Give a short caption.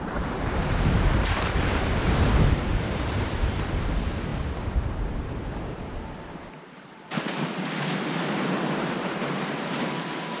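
Ocean surf breaking and washing up a sandy beach, with wind rumbling on the microphone.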